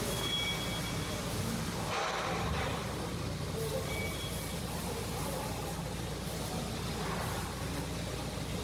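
Steady workshop background hum with small metal handling sounds as hydraulic control valve parts are fitted by hand, and one loud sharp knock about two seconds in. A faint two-tone beep sounds about half a second in and again a few seconds later.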